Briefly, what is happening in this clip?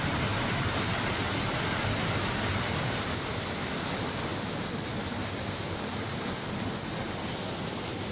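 Waterfall.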